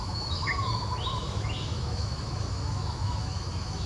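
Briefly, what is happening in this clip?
Forest ambience: a steady high-pitched insect drone.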